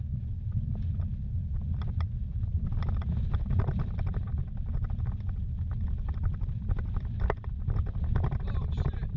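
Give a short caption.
Car driving fast on a dirt road, heard from inside the cabin: a loud, steady low rumble of tyres and suspension on the gravel, with frequent knocks and rattles.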